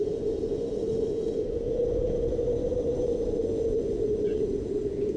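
A steady droning hum that wavers slightly in pitch, over a low rumble.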